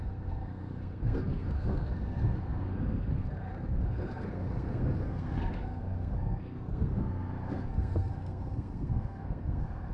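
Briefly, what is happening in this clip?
Fishing boat's engine humming steadily, with wind buffeting the microphone and scattered knocks and clatter on deck.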